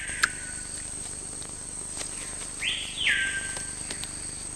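Rainforest ambience: insects keep up a steady high drone while a bird calls twice. Each call slides down from a high note to a lower held note, the second one about two and a half seconds in and louder. There is one sharp click under half a second in.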